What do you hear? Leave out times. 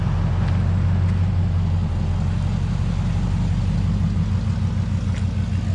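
Pickup truck's engine and exhaust running with a steady low rumble, holding the same pitch throughout.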